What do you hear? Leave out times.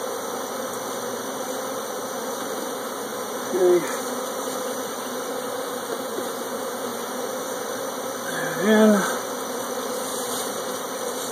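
A swarm of honey bees buzzing steadily around a hive they have just been put into, many still in the air and on the boxes looking for the entrance.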